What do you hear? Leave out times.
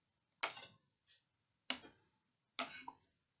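Computer mouse clicking.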